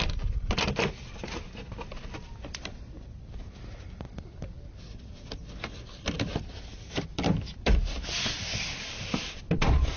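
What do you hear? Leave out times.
Plastic interior trim panels of a car being handled and clipped back into place.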